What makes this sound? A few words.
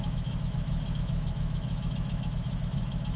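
car engine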